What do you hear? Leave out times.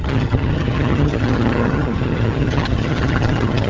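Mountain bike riding fast down a dirt trail: tyres rumbling over the ground with a constant clatter of knocks and rattles from the bike over rough terrain, and wind buffeting the microphone.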